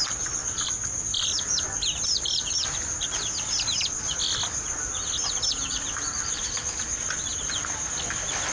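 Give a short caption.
Young serama, rosecomb and Siamese chickens peeping and chirping in many short, high calls scattered throughout, over a continuous high-pitched steady whine.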